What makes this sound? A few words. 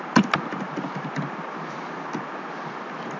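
computer keyboard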